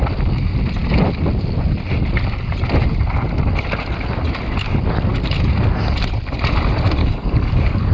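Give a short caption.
Wind buffeting the microphone with tyres rolling over dry, rocky dirt during a fast mountain bike descent, broken by frequent knocks and rattles from the bike on rough ground.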